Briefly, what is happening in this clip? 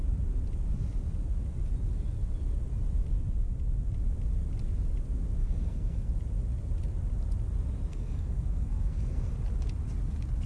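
Light clicks and rustles of wiring and small plastic crimp connectors being handled, over a steady low rumble.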